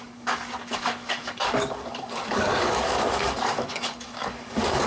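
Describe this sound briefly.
Knocks, clatters and scraping as a small ATV is shifted about on a workbench.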